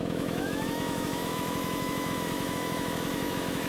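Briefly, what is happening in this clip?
Echo gas chainsaw's two-stroke engine idling.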